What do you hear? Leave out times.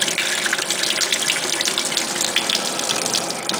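Kitchen faucet running a thin stream into a stainless-steel sink, with irregular splashes and spatters as a cat's paw swats through the stream.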